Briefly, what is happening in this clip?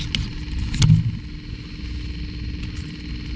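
A few sharp knocks and thumps on a boat as an angler moves about while fighting a fish, over a steady low hum.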